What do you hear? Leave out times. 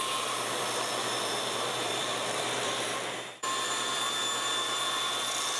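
Sliding table saw ripping a hardwood strip into a 1 by 1 inch block: the blade runs steadily through the wood.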